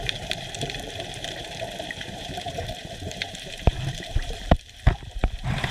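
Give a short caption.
Water noise picked up underwater: a steady rushing hiss.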